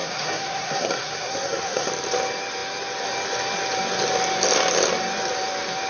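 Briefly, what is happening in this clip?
Electric hand mixer running steadily, its beaters churning a sugar and melted browned-butter mixture in a stainless steel bowl, with a steady motor whine.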